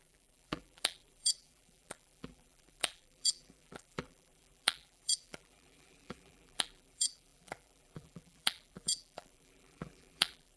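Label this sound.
click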